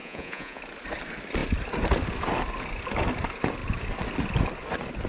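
Mountain bike riding over rough trail: tyre and ground noise with irregular knocks, rattles and low rumble, which grow busier and louder about one and a half seconds in.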